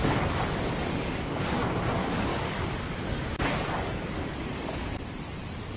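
Heavy rain pouring down, a loud steady rushing hiss, with a few sudden louder swells, the sharpest about three and a half seconds in.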